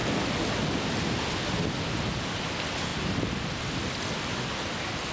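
Heavy rain falling steadily in a thunderstorm, an even hiss with a low rumble of thunder underneath.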